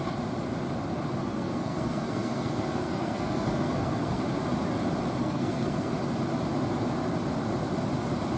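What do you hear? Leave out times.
Rough surf breaking in a steady rushing roar, with wind buffeting the microphone.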